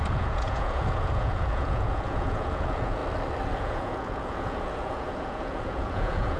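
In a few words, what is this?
wind noise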